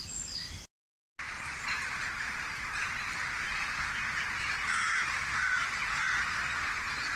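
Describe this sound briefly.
A large flock of crows cawing together, many calls overlapping into a continuous chorus.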